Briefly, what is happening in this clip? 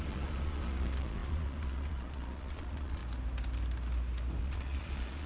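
City street ambience heard while walking along a sidewalk: a steady low traffic rumble.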